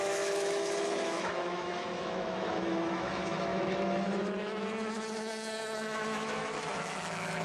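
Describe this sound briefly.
Engines of GT endurance race cars running hard through a curve one after another, several engines overlapping. Their pitch climbs and drops back repeatedly as they shift gears.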